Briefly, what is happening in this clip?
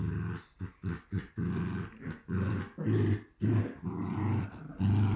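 Two Shiba Inus, an adult and a puppy, play-growling while tugging a rope toy between them: runs of low growls broken by brief pauses for breath.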